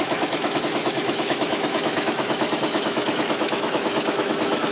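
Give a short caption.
A small wooden river boat's engine running steadily under way, loud and close, with a fast, even beat.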